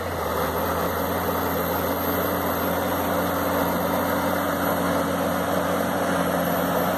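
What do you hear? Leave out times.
Tractor engine running under load, driving a Skotee Guarai III stone crusher that grinds through soil and stones. A steady machine drone with a low engine hum.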